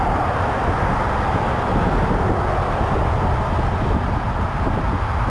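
Steady tyre and engine noise from busy freeway traffic running alongside, mixed with a low wind rumble on the microphone.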